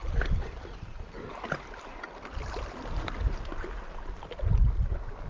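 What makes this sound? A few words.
water lapping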